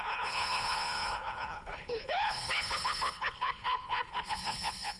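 A high, cackling villain laugh in quick repeated bursts, trailing off near the end, over a faint hiss that pulses about every two seconds.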